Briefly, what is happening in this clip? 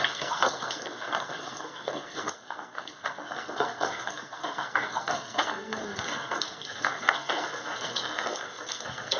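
Water leaking through a sodden ceiling, falling in thin streams and drips that splash onto the floor in a steady, dense patter.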